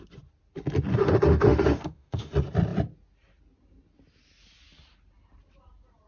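Rubbing and scraping of a hand against a fabric-covered storage box and the floor, in three bursts: a short one, a loud one about half a second in lasting a second and a half, and a third shortly after.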